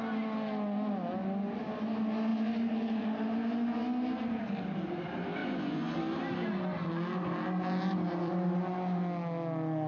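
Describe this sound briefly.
Two drift cars running in tandem, their engines revving up and down as they slide, with tyre squeal.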